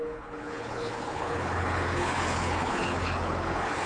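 Street traffic: a car passes, its engine and tyre noise swelling over the first two seconds and then easing off slightly.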